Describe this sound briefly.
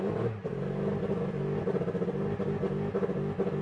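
Toleman TG184 Formula One car's Hart 1.5-litre turbocharged four-cylinder engine running at a steady fast idle.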